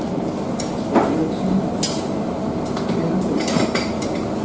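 Metal tongs clinking against a steel sausage tray: a few scattered clinks at irregular moments over steady kitchen background noise.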